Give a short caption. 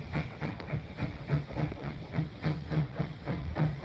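Steam locomotive No. 2023 working a train.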